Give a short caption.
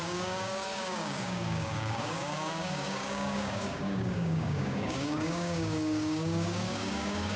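Several demolition derby compact cars' engines revving, their pitch rising and falling again and again and overlapping, with tyres spinning and squealing in the mud.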